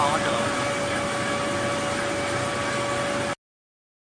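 Rice husk pellet mill running: a steady, loud mechanical din with a constant whine through it. It cuts off suddenly near the end.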